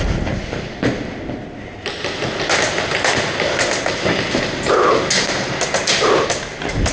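Airsoft gunfire in an indoor arena: scattered sharp snaps and taps, irregular, starting about three seconds in after a quieter stretch.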